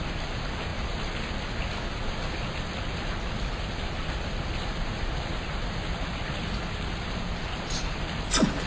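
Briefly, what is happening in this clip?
A steady, even hiss like rain.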